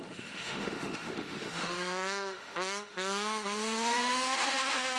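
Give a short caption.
Opel Adam rally car at full throttle on a gravel stage.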